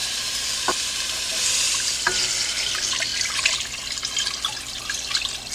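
Chicken broth poured from a glass measuring cup into a large pot of raw chicken breasts and diced onion: a steady splashing pour, with two light clicks near the start.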